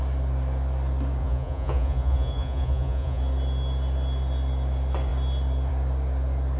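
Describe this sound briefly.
A steady low hum from a running motor or electrical appliance fills the room.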